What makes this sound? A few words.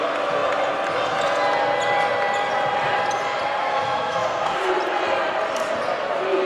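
basketball game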